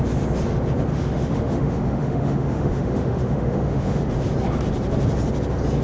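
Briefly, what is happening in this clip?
Graphite pencil scratching on paper in rapid, repeated shading strokes, over a steady low hum.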